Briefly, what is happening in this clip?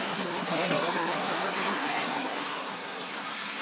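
Sea surf washing onto the beach: a steady rush of waves that swells and eases slowly.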